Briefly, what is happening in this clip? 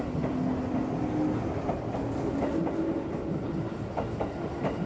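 JR 213 series electric train pulling out and accelerating past.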